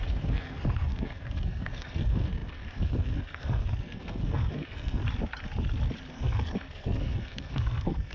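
Mountain bike riding fast down a dirt trail: wind rumbling on the camera microphone, tyre noise on the dirt, and frequent sharp clicks and rattles as the bike jolts over bumps.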